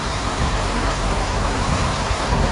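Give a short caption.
Fountain jets splashing steadily into the basin in a continuous rush of falling water, with a low rumble underneath.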